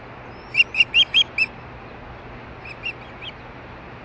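Osprey calling at close range: a quick run of five short, sharp whistled chirps, then three or four fainter ones a little over a second later.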